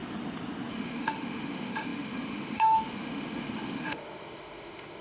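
A few light clinks of a utensil against a small glass dish of butter, the loudest about three seconds in with a short ring, while butter is put into a frying pan on a camp stove. Under them a steady hiss, which drops away a little after four seconds.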